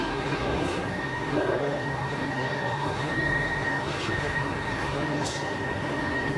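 Workshop machinery running steadily with a constant high whine and a low hum, with a few sharp metal knocks or taps over the top.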